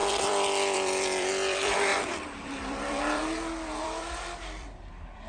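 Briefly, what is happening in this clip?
Drift cars sliding through a corner: engines revving up and down as the throttle is worked, with tyre squeal.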